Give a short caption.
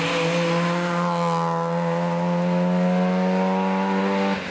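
Rally car engines run at high revs as the cars pass at speed on a tarmac stage, with the engine note stepping down and rising again through gear changes and lifts.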